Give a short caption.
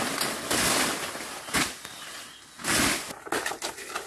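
Large dong leaves and their stalks rustling and crackling as they are picked and bundled by hand, with irregular sharp snaps. Later, footsteps and brushing through dense undergrowth.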